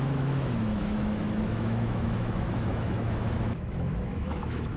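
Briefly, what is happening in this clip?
Jet ski engine running under throttle at speed, with water spray hissing off the hull and wind buffeting the microphone.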